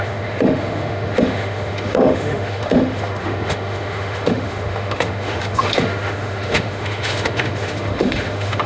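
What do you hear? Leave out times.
Wooden pestle pounding fufu of boiled cassava and plantain in a mortar.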